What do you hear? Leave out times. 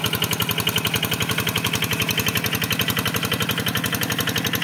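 Two-wheel walk-behind hand tractor's single-cylinder diesel engine running steadily with a fast, even chugging beat while it works through a flooded rice paddy, levelling the mud.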